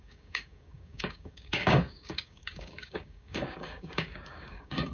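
Scattered light clicks and knocks of a screwdriver and a plastic wall switch plate being handled while its terminal screws are worked, the loudest knock about two seconds in.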